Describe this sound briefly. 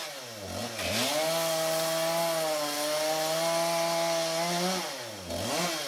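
Chainsaw cutting wood.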